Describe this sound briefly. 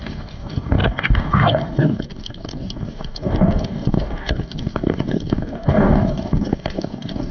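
Water heard underwater: a steady low rumble with faint scattered clicks.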